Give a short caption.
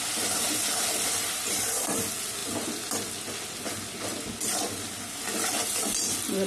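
Onions and ground spices frying in hot oil in an aluminium kadai, stirred with a spatula.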